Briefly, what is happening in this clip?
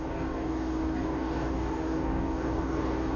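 Bobcat E35i mini excavator's diesel engine running steadily, heard from the operator's cab.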